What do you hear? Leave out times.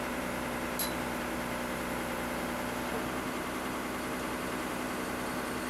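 The truck engine and hydraulic pump powering an HMF 1063 K3 knuckle-boom crane run with a steady hum while the boom folds in. A few sharp clicks come about a quarter and half way through.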